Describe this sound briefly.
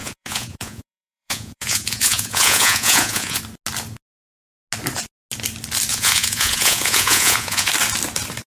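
Foil wrappers of Panini Select Football trading-card packs being torn open and crinkled by hand, with the cards handled as they come out.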